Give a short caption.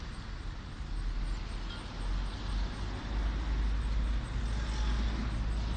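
Road traffic on a town street: cars passing, with a steady low rumble underneath.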